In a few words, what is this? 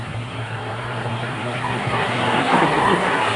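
traffic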